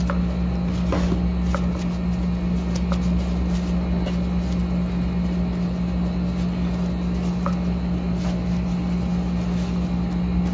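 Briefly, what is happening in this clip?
A steady low hum runs throughout, with a few faint clicks and rustles from hands handling a cardboard gift box and pulling at its ribbon.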